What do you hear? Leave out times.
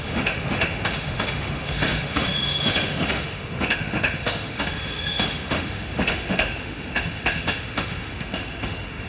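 A train rolling past, its wheels clacking repeatedly over rail joints and points, over a steady low drone, with thin high wheel squeals now and then.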